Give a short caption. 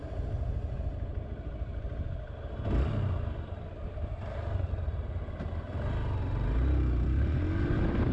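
Hero Xpulse 200 BS6's single-cylinder engine pulling away from a stop and accelerating.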